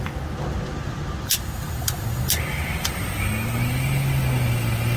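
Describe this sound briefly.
Small metal clicks and clinks of hand tools working a wire terminal.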